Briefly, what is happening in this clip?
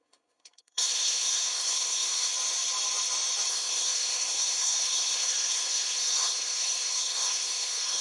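Milling machine with an end mill cutting brass.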